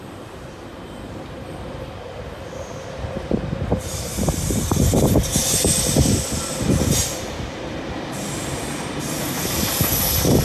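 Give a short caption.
Electric suburban passenger train moving through the station on a nearby track, its wheels knocking and clattering over rail joints and points.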